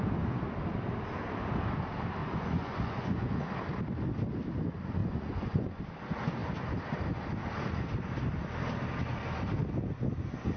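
Great Western Railway Class 166 Turbo diesel multiple unit running past, its underfloor diesel engines and wheels on the rails giving a loud, steady rumbling noise.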